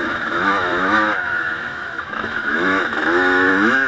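1989 Honda CR250's 250 cc two-stroke single-cylinder engine revving hard under race load, its pitch climbing twice with a short dip about two seconds in, heard close up from a camera on the bike.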